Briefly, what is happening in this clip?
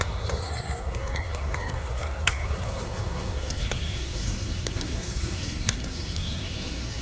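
Damp forest ambience.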